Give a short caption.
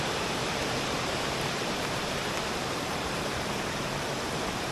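Water rushing and splashing down the pools of a fish ladder, a steady noise.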